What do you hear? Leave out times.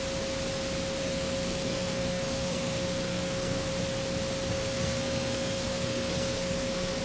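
A faint, steady test tone on one unchanging pitch over tape hiss: the line-up tone that runs with the slate card at the head of a commercial on a videotape master.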